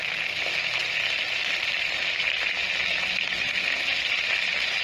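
Chicken pieces frying in sesame oil in a wok, sizzling steadily as they brown, with a fine crackle.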